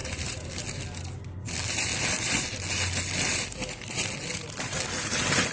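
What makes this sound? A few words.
packaging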